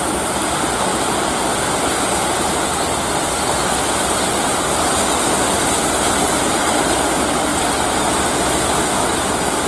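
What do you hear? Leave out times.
Engine of a wooden fishing boat running steadily under way, mixed with waves washing.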